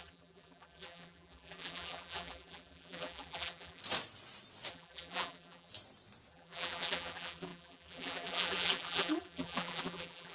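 Cotton handloom saree fabric rustling and flapping as it is unfolded and laid out by hand, in irregular bursts with a few sharp flicks, busiest from about six and a half to nine and a half seconds in.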